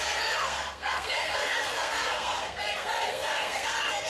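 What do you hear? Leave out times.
A large crowd of protesters chanting a short slogan in unison, over and over.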